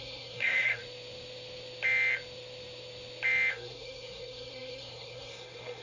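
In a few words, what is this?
weather radio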